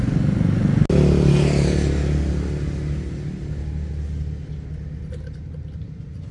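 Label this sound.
vehicle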